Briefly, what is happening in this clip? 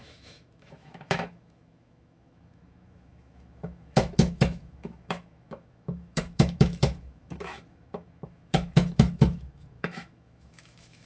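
Knife chopping on a cutting board: a few single knocks.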